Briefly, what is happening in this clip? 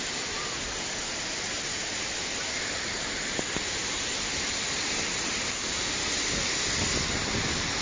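Steady rush of falling and flowing water from a waterfall and the rocky mountain stream below it.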